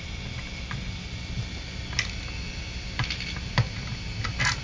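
Scattered small clicks and ticks, a few in quick clusters near the end, from fingers handling the wiring and potentiometer inside an open metal wah-pedal housing, over a steady low hum.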